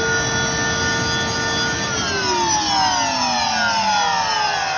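Fantom Fury upright vacuum's motor running at full speed with a steady whine, then switched off about two seconds in and coasting down, its pitch falling steadily. The owner believes the motor has bad bearings and calls it shot.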